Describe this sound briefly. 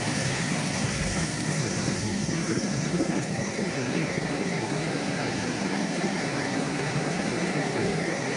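Stainless-steel bubble washing machine running: water spraying from the nozzles and churning in the aerated tank, a steady rushing noise with a low hum.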